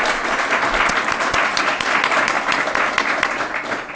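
Audience of dinner guests applauding: many hands clapping together, with a few louder single claps standing out in the middle, dying away near the end.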